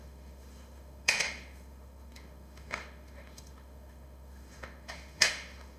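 Juvenile macaque eating corn on the cob in a quiet room: a few short, sharp crunches, the strongest about a second in and again past the halfway mark. A brief high squeak near the end.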